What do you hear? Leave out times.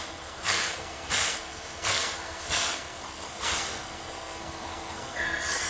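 C11 tank steam locomotive moving slowly under steam.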